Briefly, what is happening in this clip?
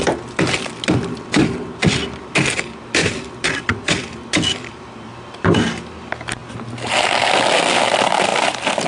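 A chisel chipping into packed frost and ice in a chest freezer.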